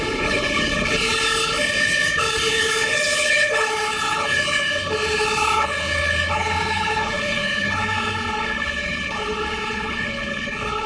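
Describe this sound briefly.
Fire engines pulling out under alarm: diesel engines running.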